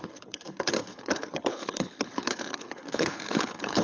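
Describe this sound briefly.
Plastic toy packaging crackling and clicking as hands work figures out of it, in a dense, irregular run of sharp crackles.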